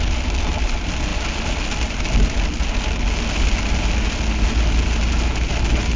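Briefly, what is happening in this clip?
Heavy rain pelting a vehicle, an even hiss with fine patter, over a steady low rumble from the vehicle itself.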